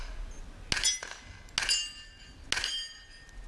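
Four handgun shots about a second apart, each followed by the short ringing of a struck steel target.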